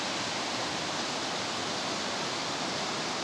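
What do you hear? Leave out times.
Waterfall water rushing over rocks: a loud, steady rush with no change.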